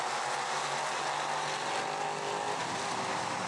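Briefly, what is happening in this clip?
A pack of dirt-track modified race cars running under power, several engines heard at once.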